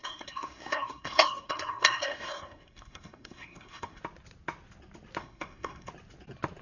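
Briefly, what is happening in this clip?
Cleaver chopping red onion and garlic on a wooden chopping board.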